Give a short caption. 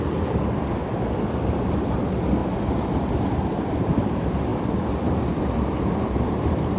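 Shallow creek water rushing steadily over a rocky riffle, a constant, even wash of moving water.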